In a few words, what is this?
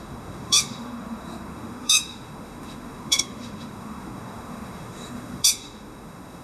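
lapwing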